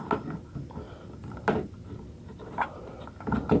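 A handful of separate sharp plastic clicks and knocks as a clear polymer Glock magazine is pushed and worked down into a plastic magazine pouch, with two clicks close together near the end.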